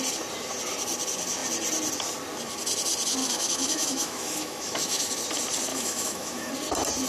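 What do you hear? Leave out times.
Pencil scratching on paper while a face is sketched, coming in short runs of strokes.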